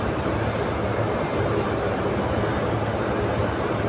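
Steady low background hum and hiss, unchanging throughout, with no distinct events.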